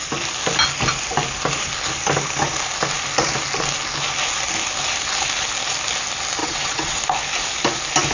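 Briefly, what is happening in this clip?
Freshly added sliced white button mushrooms sizzling in olive oil in a stainless steel sauté pan, a steady hiss under frequent knocks and scrapes of a wooden spatula stirring them against the pan.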